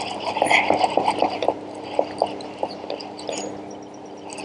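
Baitcasting reel being cranked to bring in a hooked fish, giving a run of light clicks about three or four a second that fade out after about three seconds.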